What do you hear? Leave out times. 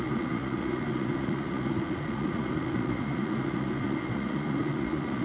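Steady drone of a ship's running machinery.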